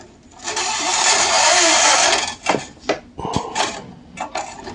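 A wound low E guitar string drawn through the hole of a tuner post, a scraping hiss lasting about two seconds, followed by a few light clicks as the string is handled.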